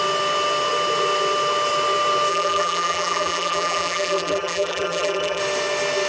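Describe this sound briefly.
Protem US 150 pipe bevelling machine running.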